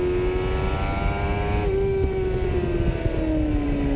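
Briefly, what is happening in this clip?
Kawasaki ZX-10R inline-four engine heard onboard while being ridden hard around a race track. Its pitch rises and falls as the revs change, with a few sudden jumps in pitch along the way.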